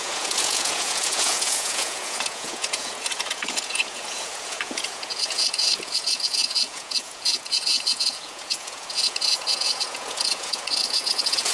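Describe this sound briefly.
Hand-pushed carving gouge cutting into a wooden cup blank clamped in a vise: runs of short, crisp scraping cuts as shavings come away, with quieter gaps between the runs.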